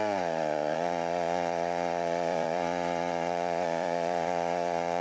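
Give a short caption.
Wright chainsaw running at full throttle while cutting through a large log.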